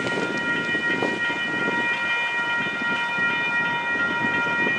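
Freight train cars rolling past, a steady rumble and clatter of wheels on rail, with a steady high-pitched ringing tone over it.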